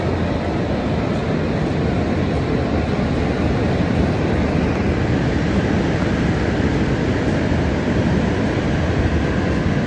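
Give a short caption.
Paramotor engine and propeller droning overhead, the faint pitch of the drone bending slowly up and down as it flies, over a steady rushing noise of wind and surf.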